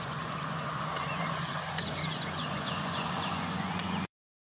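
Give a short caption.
Yellow warbler singing.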